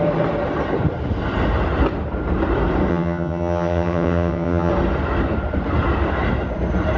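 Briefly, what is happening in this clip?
Electric commuter trains crossing a Japanese level crossing.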